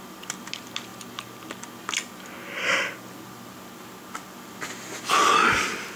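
A string of light clicks from the Dell Latitude D630's touchpad buttons as menus are opened, then two short rushes of noise, the second, near the end, the loudest.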